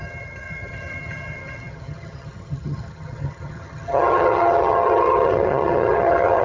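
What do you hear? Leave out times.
Train horn sounding a long blast.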